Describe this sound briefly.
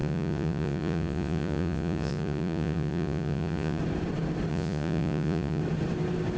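Airbus A319 cabin noise while taxiing: a steady hum from the jet engines at idle, over a low rumble, heard inside the cabin from a seat over the wing.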